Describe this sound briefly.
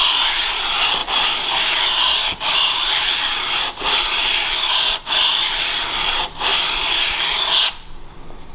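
Steel edge of a cabinet scraper cut from an old bandsaw blade, rubbed back and forth on 320-grit sandpaper while held square against a wooden block.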